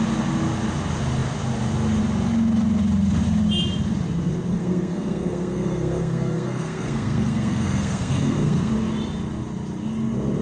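Small motorbike and scooter engines passing close one after another, their hum swelling and fading as each goes by, over steady rain. A short high-pitched tone sounds about three seconds in.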